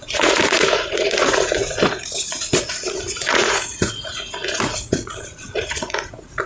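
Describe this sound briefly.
Dry cement powder and crumbly cement balls being squeezed, crumbled and sifted through the fingers: irregular soft, dusty crunches and the hiss of falling powder.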